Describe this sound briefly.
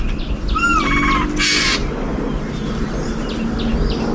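Several wild birds calling.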